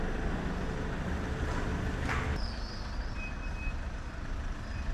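Camper van engine running as it drives along a street, a steady engine noise. The sound changes character about two and a half seconds in.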